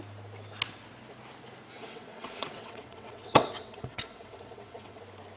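Handling noise of wiring a light fitting: a few sharp clicks and taps as wire connectors are pushed together and the plastic light housing is handled, the loudest about three seconds in, with some soft rustling between.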